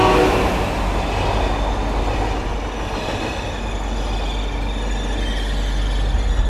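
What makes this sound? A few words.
train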